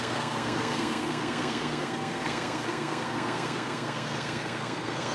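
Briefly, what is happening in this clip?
Steady workshop background noise, an even hum and hiss like ventilation.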